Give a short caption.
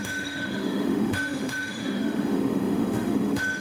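Hand hammer striking a red-hot wakizashi blade on a steel anvil in short runs of a few light blows with pauses between, each run ringing the anvil: fine straightening adjustments at the editing stage after forging. A steady rushing noise runs underneath.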